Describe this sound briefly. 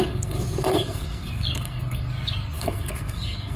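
Irregular clicks and knocks of metal parts being handled as a clutch master cylinder assembly and its linkage are fitted back through a car's firewall, over a low steady hum.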